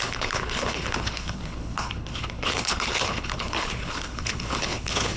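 Thin plastic packaging crinkling and rustling in the hands as strands of waist beads are pulled out of it, an irregular run of crackles.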